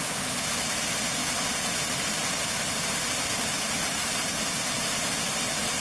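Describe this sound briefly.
Fast-flowing river water rushing: a loud, steady, even noise with no breaks.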